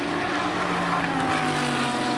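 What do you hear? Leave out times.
Several GT race car engines running together as a pack goes through a corner, their notes overlapping.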